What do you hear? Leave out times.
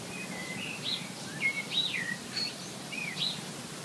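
Small birds singing.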